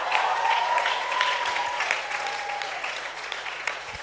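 Audience applauding the graduates, a dense patter of hand claps that dies down near the end. A long high note carries over the clapping through the first three seconds.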